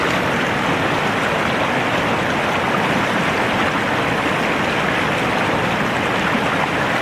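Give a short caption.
Flood-swollen river rushing steadily, a loud even wash of water noise.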